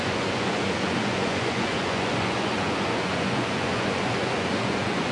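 Steady rush of a small waterfall cascading over boulders into a pool.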